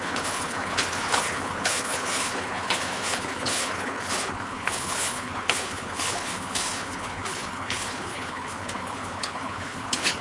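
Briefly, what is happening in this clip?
Bean sprouts and shimeji mushrooms sizzling in a frying pan as they are stir-fried. Chopsticks click and scrape against the pan, and the sizzle swells louder a few times as the food is turned.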